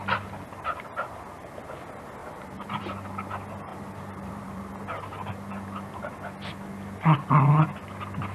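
Two dogs play-wrestling, giving short scattered whines and yips. A louder double call comes about seven seconds in.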